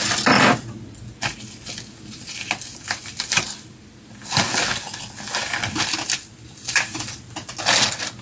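Plastic packaging crinkling and rustling as it is handled and opened, in scattered short bursts with small clicks; the loudest rustle comes about half a second in.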